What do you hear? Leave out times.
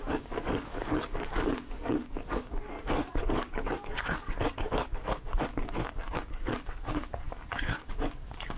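Close-miked biting and chewing of powdery matcha-coated ice.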